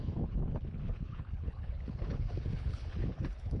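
Wind buffeting the camera microphone on a small boat at sea: a loud, gusty low rumble.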